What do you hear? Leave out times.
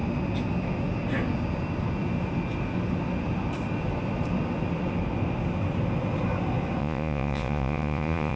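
Inside a Tokyu 3020 series electric train car running at speed in a tunnel: a steady low rumble of wheels on rail with scattered sharp clicks and knocks. The car's air conditioning runs underneath.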